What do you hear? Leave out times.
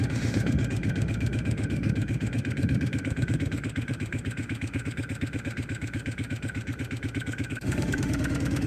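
Yamaha V-Star 1100's air-cooled V-twin engine running at idle just after starting.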